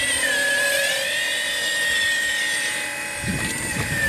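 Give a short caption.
Electric hydraulic pump whine of a radio-controlled scale CAT 6015B excavator.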